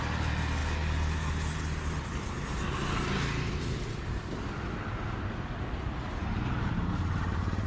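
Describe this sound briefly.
Road traffic on a wet street: a steady rumble of passing vehicles.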